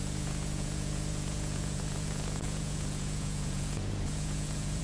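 Steady electrical mains hum and hiss from the recording, with a single sharp click about two and a half seconds in.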